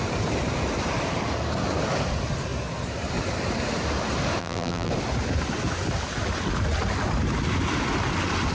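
Surf washing up on a sandy beach, with wind buffeting the microphone. The wash of the surf swells a little near the end.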